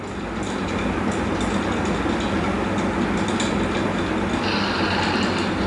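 Steady rushing static with a low hum underneath, building over the first second and then holding: noise on the audio line during a connection disturbance, which the speaker blames on an incoming phone call.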